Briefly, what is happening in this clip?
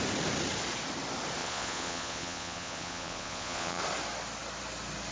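High-pressure water jet from a Simpson 3200 psi gas pressure washer hissing steadily against a painted wooden railing, with the engine running underneath.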